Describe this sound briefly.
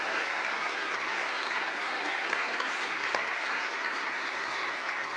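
An audience applauding steadily.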